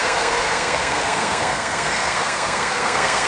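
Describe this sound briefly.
London Northwestern Railway Class 350 electric multiple unit passing through at speed.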